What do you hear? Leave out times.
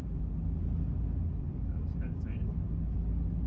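Ford Transit campervan driving on a snowy road, heard from inside the cab: a steady low rumble of engine and tyres.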